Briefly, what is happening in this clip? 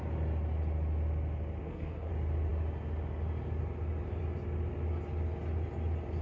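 Passenger boat's engines droning steadily, heard from inside the cabin, with a fast low throb underneath.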